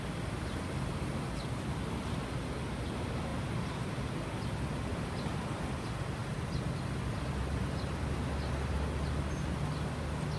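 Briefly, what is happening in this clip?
Outdoor street ambience: a steady low rumble of distant traffic.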